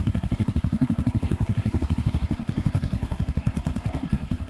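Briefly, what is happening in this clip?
Sport quad (ATV) engine running and revving as the quad is ridden through creek water.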